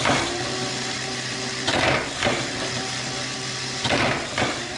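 Lego Technic electric motor running a plastic gear train that tensions a rubber-band catapult through a rack and pinion, with sharp clacks from the crank-driven trigger release, a pair of them about two seconds in and another pair about four seconds in. The whir cuts off abruptly after about five seconds.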